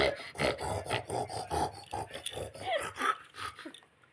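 Rapid bursts of laughter and playful vocal noises, about four a second, stopping shortly before the end.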